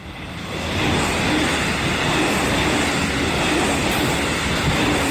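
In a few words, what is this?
train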